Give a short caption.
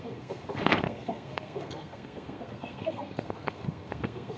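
Chickens clucking softly in their cages, short calls scattered throughout.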